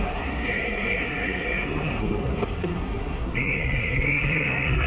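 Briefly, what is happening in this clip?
Riding on an electric skateboard: wind buffeting the camera microphone over the rumble of the wheels on tarmac.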